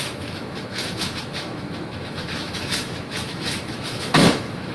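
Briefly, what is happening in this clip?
Plastic 5x5 speedcube (Cubicle Magnetic WuShuang) being turned very fast, a continuous rapid clatter of layer turns and clicks.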